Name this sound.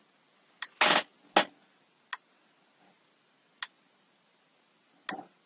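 computer mouse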